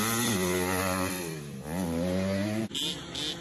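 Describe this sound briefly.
Motocross dirt bike engine revving up and down as the rider works the throttle through a jump and a turn.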